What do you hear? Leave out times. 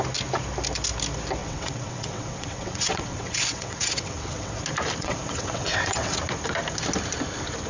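Irregular light metallic clicks and clinks with a few short scraping rustles, from gloved hands working at a car battery's terminals and cables under the hood.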